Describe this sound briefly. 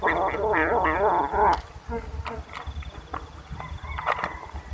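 Stray kittens crying out while crowding over food.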